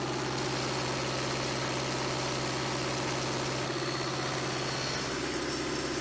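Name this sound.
diesel engine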